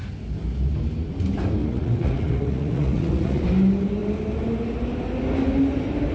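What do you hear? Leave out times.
81-717.5P metro train accelerating away from a station, heard inside the car.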